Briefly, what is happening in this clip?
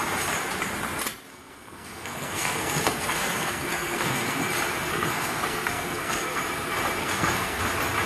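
Automatic ultrasonic bottle washing machine running with a steady mechanical clatter and hiss.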